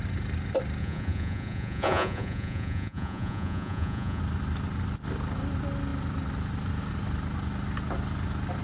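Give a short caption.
Light clinks and clatters of a cooking pot and its lid.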